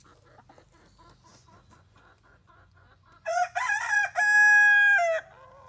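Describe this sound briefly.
Chickens clucking in a quick run of short notes.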